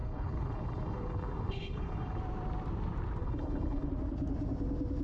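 Steady wind and road noise from a Dualtron Thunder 2 electric scooter riding along, with a faint motor whine that shifts in pitch. A short horn toot sounds a little under two seconds in.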